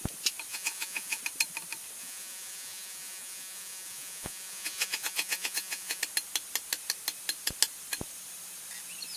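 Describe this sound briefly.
Hand tool working the face of a log.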